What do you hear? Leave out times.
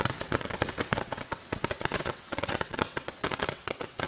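Consumer fountain-with-Roman-candle firework (McFireworks MC620 Stargazer) firing.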